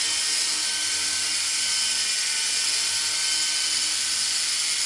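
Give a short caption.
E-Sky Honey Bee fixed-pitch electric RC helicopter hovering: a steady high whine from its small electric motors and spinning rotors, the pitch wavering slightly as the throttle holds the hover.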